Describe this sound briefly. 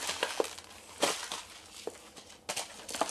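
Packaging being unwrapped and handled: irregular crinkling and rustling with scattered sharper crackles.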